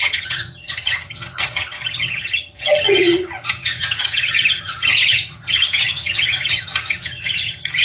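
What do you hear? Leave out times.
Budgerigars chattering and warbling: a fast, near-continuous run of chirps, clicks and squawks with short pauses.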